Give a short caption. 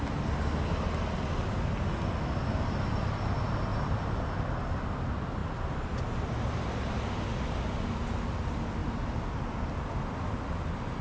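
Road traffic: cars driving past on a nearby road.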